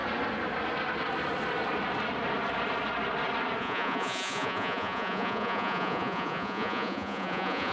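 An airplane passing over, its engine a steady drone with a pitched hum. A brief hiss comes about halfway through.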